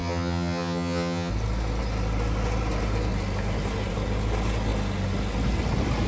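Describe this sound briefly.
Diesel engine of heavy earthmoving machinery running, its low note growing stronger and weaker as the work goes on, with a few sharp knocks.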